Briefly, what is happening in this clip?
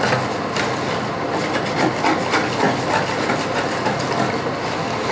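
Hand stirring a thin flour-and-yeast batter in a plastic bowl: soft, irregular clicks and scrapes against the bowl over a low steady background.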